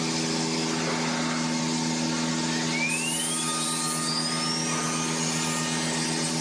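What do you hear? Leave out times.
4-axis CNC wood router running: a steady mechanical hum under the spindle's high whine.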